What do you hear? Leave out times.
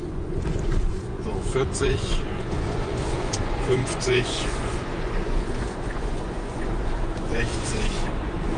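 Steady road and wind noise inside the cabin of a Tesla Model Y at motorway speed, about 120 to 130 km/h, as a low, even rumble with no engine sound.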